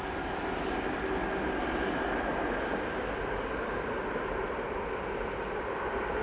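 Jet engines of a Lufthansa Airbus A340-600, a four-engine airliner with Rolls-Royce Trent 500s, running as the aircraft moves at the runway: a steady rush with a faint high whine, growing slightly louder near the end.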